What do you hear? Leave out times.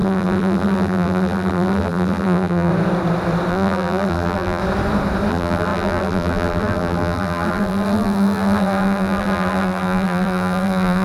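Freex Skyview quadcopter's electric motors and propellers running in flight, heard from its own onboard camera: a steady hum with a whine above it that wavers up and down in pitch as the motors change speed.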